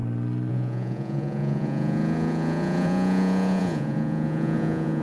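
BMW E36 M3's inline-six engine accelerating under load: its note climbs steadily for about four seconds, drops suddenly at a gear change, holds briefly, then falls away near the end as the throttle comes off.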